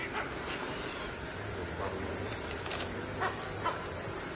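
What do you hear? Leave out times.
Steady high-pitched drone of an insect chorus, with a few short, faint sounds scattered through.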